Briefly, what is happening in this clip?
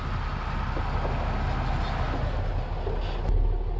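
A vehicle engine idling steadily, a low continuous hum.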